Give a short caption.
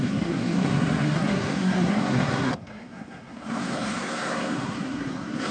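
Off-road competition 4x4's engine revving, its pitch rising and falling over and over.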